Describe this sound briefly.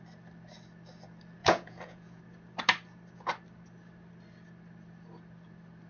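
A 3D-printed plastic drawer insert clicking and knocking against a small steel toolbox drawer as it is handled and set in place.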